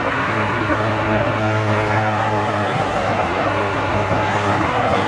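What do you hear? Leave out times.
Jet noise from an Airbus A380's four engines: a loud, steady rumble.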